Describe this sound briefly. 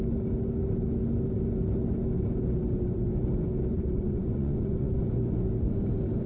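Diesel engine of a loaded log truck running as it rolls slowly along, heard from outside the cab.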